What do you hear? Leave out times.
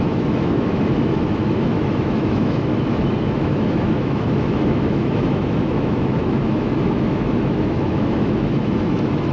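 Steady in-cab drone of a 2016 Kenworth T680 semi truck cruising at highway speed: the PACCAR MX-13 diesel running under road and wind noise.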